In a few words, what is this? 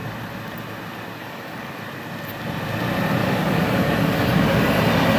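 vehicle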